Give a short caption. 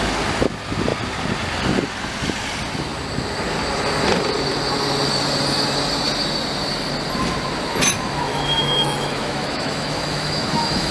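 Low-floor electric street trams running past on city tracks amid road traffic, with a couple of brief, high-pitched wheel squeals.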